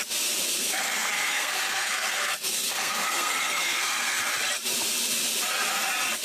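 Belt grinder with a coarse 36-grit belt grinding the profile of a 5 mm 1095 steel knife blank, a steady rasping hiss. It drops briefly about every two seconds as the blank comes off the belt.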